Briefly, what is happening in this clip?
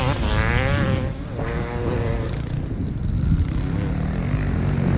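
Off-road dirt bikes riding past one after another, their engines revving up and falling back repeatedly as the riders accelerate and shift.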